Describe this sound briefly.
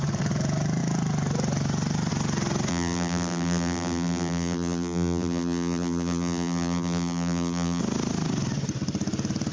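Poulan Pro riding lawn mower's Briggs & Stratton engine running hard as the mower drives through deep mud. The note is steady.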